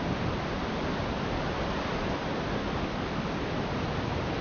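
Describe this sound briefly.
Steady rushing of a white-water mountain stream cascading over rocks.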